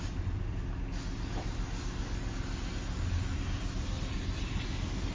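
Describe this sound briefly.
A steady, engine-like drone under a constant rushing noise, unchanging throughout.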